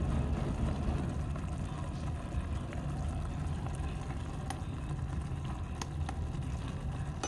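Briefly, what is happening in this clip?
Broth with vegetables simmering in a small wok over a miniature wood fire, a steady bubbling over a low rumble.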